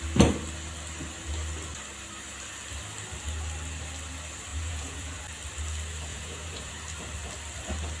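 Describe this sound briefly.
Ground chili paste frying in a wok with a steady low sizzle.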